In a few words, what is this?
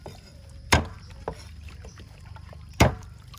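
chopping and dripping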